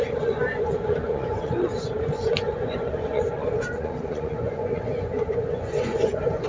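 Steady hum of a train standing at a platform, heard from inside the passenger car, with faint passenger voices in the background.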